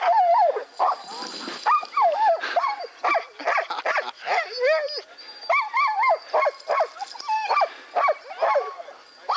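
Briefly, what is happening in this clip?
A team of harnessed sled dogs barking and yipping, many dogs calling over one another.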